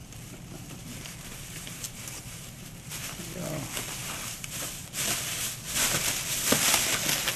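An inflated plastic trash bag rustling and crinkling as it is handled, louder over the last three seconds.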